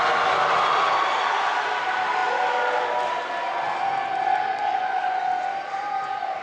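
Audience applauding, loudest at the start and gradually dying away, fading out near the end.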